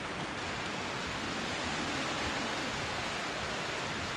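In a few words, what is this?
rain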